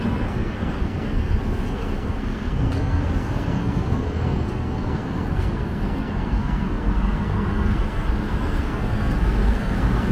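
Steady urban street ambience: a low hum of traffic.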